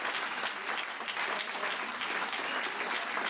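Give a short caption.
Opera-house audience applauding steadily in a standing ovation for the cast's curtain call.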